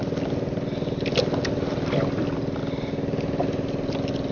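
Small boat engine idling steadily, with a few light clicks of fishing tackle being handled about a second in.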